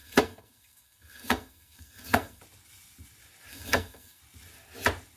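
Kitchen knife chopping a carrot on a plastic cutting board: five separate knocks of the blade going through and hitting the board, unevenly spaced about a second apart.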